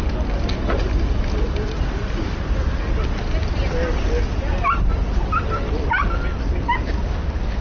Foghorn ... Seahouses harbour ... air powered device ... attached to the only hexagonal light house in the country ... allegedly ..? pub quizzers please note ... open lavalier mics clipped to base ball cap ...
Seahouses, UK, 26 September 2017